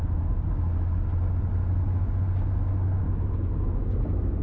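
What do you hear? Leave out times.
A 1993 Ford F150's 300 cubic-inch inline-six engine and drivetrain running at a steady cruise, heard inside the cab, mixed with tyre noise on gravel.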